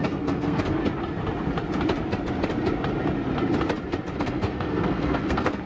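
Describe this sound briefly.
Passenger coaches of a steam-hauled train rolling past close by, their wheels clicking steadily over the rail joints under a continuous rumble.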